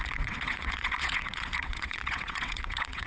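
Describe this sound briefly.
Steady rushing wind and motion noise on a moving action camera, with many small clicks and scrapes and a low rumble, as it travels fast down a snow-covered road.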